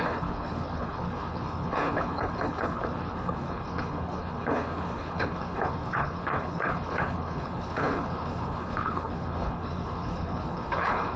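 Sharp clinks and knocks of clay paver bricks and hand tools (hammer, pliers) as the bricks are worked loose and lifted: a few knocks about one and a half seconds in, then a quicker run of taps a little after the middle. Under it runs the steady hum of an air-conditioning condenser unit.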